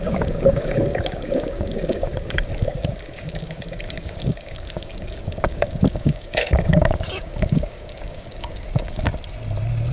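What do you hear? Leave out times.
Underwater sound picked up by a speargun-mounted camera on a freedive: water gurgling and swishing against the housing, with scattered sharp clicks and knocks.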